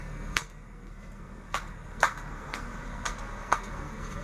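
Steady low engine hum of a ferry running in port, with sharp clicks about twice a second over it.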